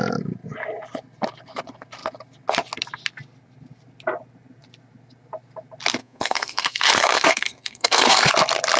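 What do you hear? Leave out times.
Foil hockey card pack wrappers handled with scattered light crackles.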